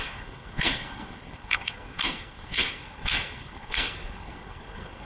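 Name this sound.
clicks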